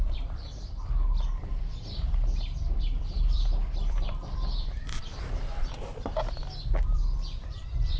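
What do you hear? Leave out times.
Small birds chirping over and over, with a few short knocks and rustles as gloved hands work potting mix in plastic pots.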